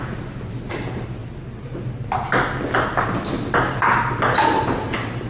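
Table tennis rally: the ball clicking back and forth off paddles and the table in a quick run of sharp hits, starting about two seconds in after a quiet moment.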